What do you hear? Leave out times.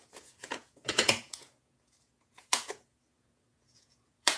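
Small scissors snipping through a sheet of foam adhesive for popping up a card layer, with paper handling: irregular short, sharp snips and rustles separated by brief pauses.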